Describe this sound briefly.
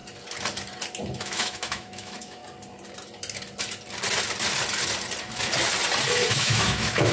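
Aluminium foil crinkling and crackling as leftover marinade is poured and scraped off it onto fish on a wire rack. Scattered light taps and clicks come first.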